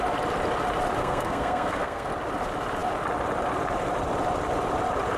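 Motorbike engine running steadily while riding over a rough dirt track, with a steady whine over a dense rumble and wind rushing across the microphone.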